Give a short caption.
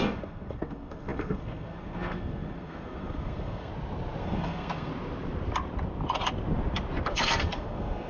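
Metal clanks and clicks from a semi-trailer's rear swing door being unlatched and swung open, in two clusters.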